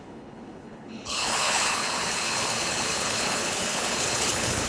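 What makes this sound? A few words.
sewing machine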